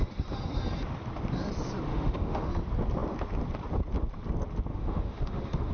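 Wind buffeting the microphone aboard a small sailboat under sail, a dense, irregular rumble. A few light clicks come in during the second half.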